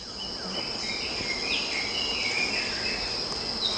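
Outdoor ambience of insects trilling on one steady high pitch, with a few short bird chirps in the middle.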